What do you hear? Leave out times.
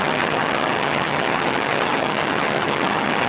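Steady rush of whitewater rapids and ledge drops on the Chauga River, loud on the microphone.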